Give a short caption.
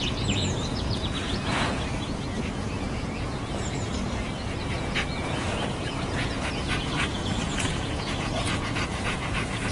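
A Rottweiler panting, faintly.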